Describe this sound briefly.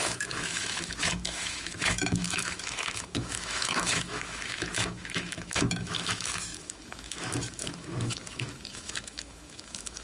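Hands stretching, folding and kneading glossy slime mixed with glitter and sequins: irregular wet crackling and crinkling, with sharp pops here and there.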